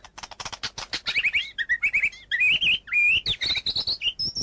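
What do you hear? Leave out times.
A bird singing.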